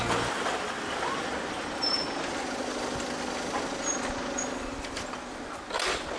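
Moped engine running as the rider comes in and stops, over steady outdoor traffic noise, with one sharp clunk about five and a half seconds in.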